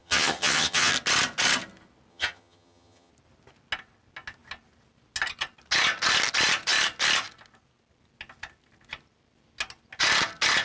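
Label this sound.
wrench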